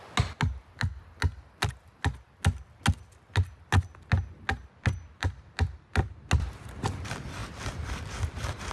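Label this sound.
knocking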